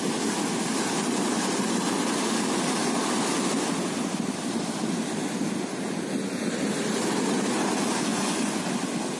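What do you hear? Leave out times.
Small sea waves breaking and washing up a sandy beach.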